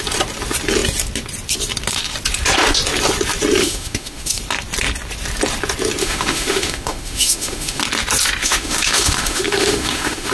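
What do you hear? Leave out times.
Moulded gym chalk crushed and crumbled by hand: irregular crisp snaps and crunches as pieces break, with softer gritty rustling of powder squeezed and rubbed between the fingers.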